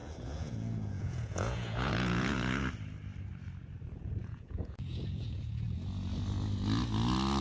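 Motocross motorcycle engines revving hard, the pitch climbing and falling with throttle and gear changes, loudest about two and a half seconds in and again over the last two seconds.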